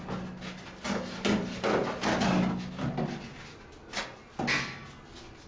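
Hand tiling work: a few short scrapes and knocks as ceramic tiles are handled and set against the wall above a bathtub. The loudest come in a cluster between one and two seconds in, with two more just after the middle.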